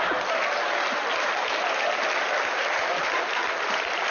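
Live audience applauding steadily, with some laughter mixed in, in response to a punchline.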